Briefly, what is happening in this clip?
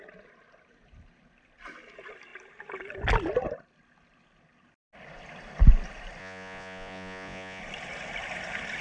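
Air bubbles heard underwater in a swimming pool.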